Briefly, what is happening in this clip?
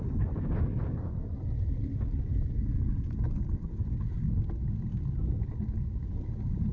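Steady wind rumble on the microphone of a camera carried along on a cyclocross bike, with scattered sharp clicks and knocks.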